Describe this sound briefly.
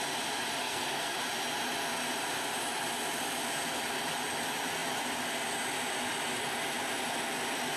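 A Boeing 737-500's CFM56 turbofan jet engines running steadily: a loud, even rush with a high whine over it.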